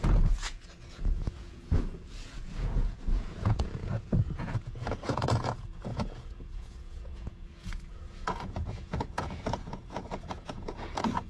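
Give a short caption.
Clicks and knocks of handling inside the car's cabin.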